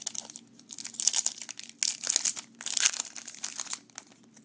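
Foil wrapper of a baseball card pack crinkling as it is taken from the box, handled and torn open, in a run of crackling bursts that is busiest in the middle and pauses briefly near the end.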